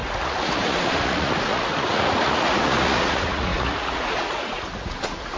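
Small sea waves washing and splashing in the shallows. One wash swells to its loudest about halfway through, then eases off, with some wind on the microphone.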